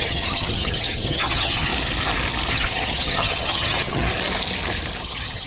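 Running water gushing steadily as a catch of small fish is rinsed, with a few faint knocks; the flow eases slightly near the end.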